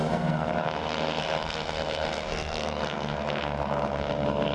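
Two aerobatic biplanes flying past in close formation, their piston engines and propellers giving a steady drone.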